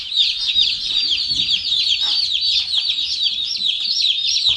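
A brood of day-old Cornish Cross chicks peeping without pause, many short, high, downward-sliding peeps overlapping at once.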